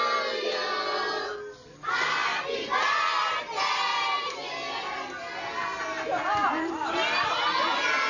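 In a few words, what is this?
children singing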